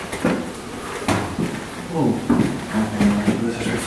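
Several soft, irregular knocks, with a low voice murmuring briefly from about halfway through.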